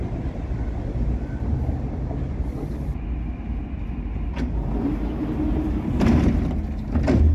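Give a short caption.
Cologne light-rail (Stadtbahn) train running into the station and stopping at the platform, a steady low rumble.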